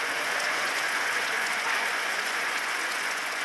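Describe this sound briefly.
Heavy rain pouring onto a wet street.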